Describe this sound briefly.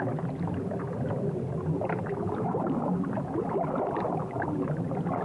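Muffled underwater sound of bubbles, with small clicks and crackles.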